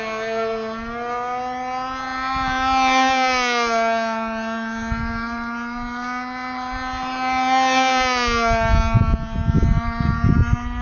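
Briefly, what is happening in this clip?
O.S. LA .25 two-stroke glow engine on a control-line stunt model plane running flat out with a high buzzing whine.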